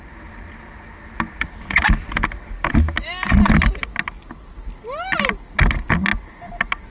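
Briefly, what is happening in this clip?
Wind rushing over an action camera's microphone in flight under a paraglider.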